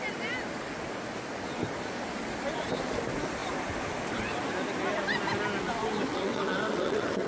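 River water rushing and splashing around people wading among stones, with voices calling in the background. Three sharp knocks cut through, the loudest near the end.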